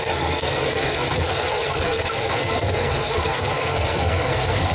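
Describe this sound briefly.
Water running steadily from a kitchen tap into a stainless steel sink.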